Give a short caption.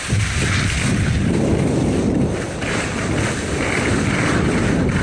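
Wind rushing over a hand-held phone's microphone while skiing downhill, with the skis hissing on the snow through repeated turns.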